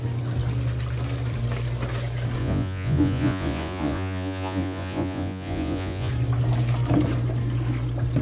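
Tap water running onto meat pieces in a stainless steel mesh colander and splashing into a sink and a plastic basin, with a few clunks as the colander and basin are handled.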